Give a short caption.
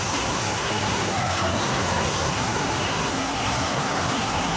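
Outdoor evening ambience.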